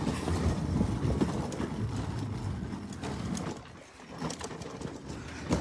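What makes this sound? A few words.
toy car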